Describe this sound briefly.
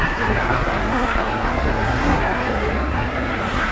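Steady, loud noise of nearby road traffic.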